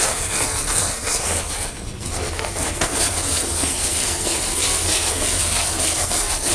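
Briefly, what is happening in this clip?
Long-handled stiff-bristled scrub brush scrubbing a wet, foam-covered carpet: steady scrubbing strokes.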